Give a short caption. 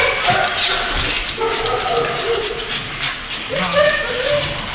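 Dogs at play, giving short yips and barks.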